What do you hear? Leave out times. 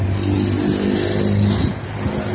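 Road traffic: a vehicle engine's steady low hum.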